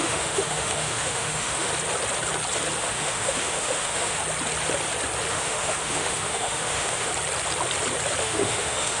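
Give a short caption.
Small shallow stream rushing and splashing steadily over its bed, a constant watery rush.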